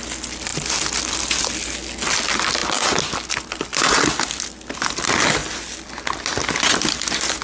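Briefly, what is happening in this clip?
Plastic takeout food packaging crinkling and tearing as it is unwrapped.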